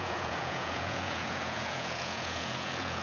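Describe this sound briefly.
A field of Bandolero race cars running at speed around a short oval, their small single-cylinder Briggs & Stratton engines buzzing together without a break.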